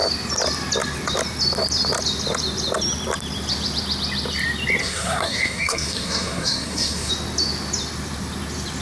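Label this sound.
spoon stirring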